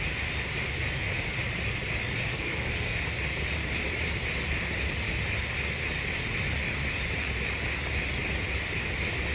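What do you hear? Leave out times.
Night insects, crickets among them, chirring without a break: a steady high-pitched trill with a fast, even pulse.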